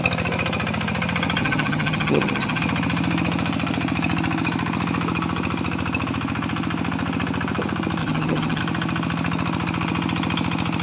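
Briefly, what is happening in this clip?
Homemade hand tractor's single-cylinder diesel engine running with a rapid, even beat while hauling a load of lumber over rough, muddy ground.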